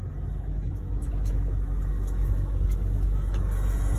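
A boat's outboard motor running steadily at low trolling speed, a low even hum, with a few faint ticks over it.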